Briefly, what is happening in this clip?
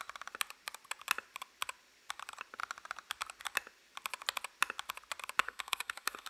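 Continuous typing on an NK65 mechanical keyboard with lubed NK Silk Emerald linear switches and PBT XDA-profile keycaps.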